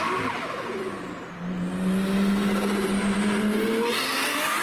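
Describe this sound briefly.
Turbocharged Toyota 1JZ straight-six in a Nissan S14 accelerating hard up the street, the revs climbing in several rising pulls.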